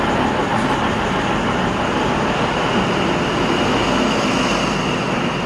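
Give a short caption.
NSW TrainLink XPT departing. Its carriages roll past close by, and its rear diesel power car pulls away, giving a steady, loud sound of wheels and engine.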